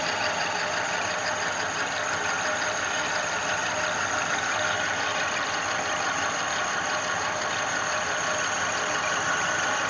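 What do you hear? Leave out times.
Milling machine running with a helical end mill side-milling a metal workpiece: a steady cutting noise with a thin, constant whine.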